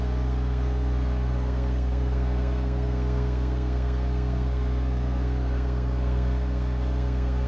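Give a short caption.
Mini excavator's diesel engine running at a steady speed, a constant low drone with a steady hum above it.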